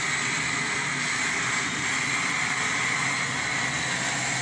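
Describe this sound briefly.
Handheld blowtorch flame burning steadily, a constant loud rushing hiss as it singes the hair off a goat carcass.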